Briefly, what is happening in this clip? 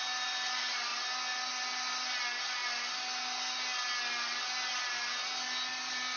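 Electric oscillating cast saw running with a steady high whine, its pitch dipping briefly again and again as the blade is pressed into a fiberglass cast and eased off.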